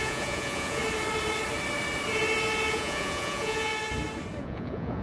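Two-tone emergency-vehicle siren sounding, switching back and forth between a low and a high note about every 0.7 seconds, over a steady rushing noise. About four and a half seconds in it cuts off abruptly to a duller rushing noise of floodwater and wind on the microphone.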